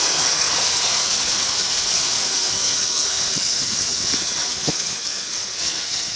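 Tractor-drawn Kuhn FC 4000 RC disc mower-conditioner cutting grass, running with a steady high whine over the tractor's engine. It fades slowly as the rig moves away.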